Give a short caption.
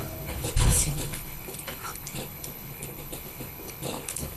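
Kitchen handling noises.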